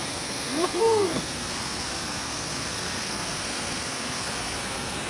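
Mountain waterfall cascading over rocks: a steady rush of water. About half a second in, a brief call rises and falls in pitch over it.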